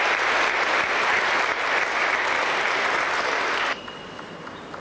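Spectators applauding a won point at a table tennis match, a dense patter of clapping that cuts off suddenly about four seconds in.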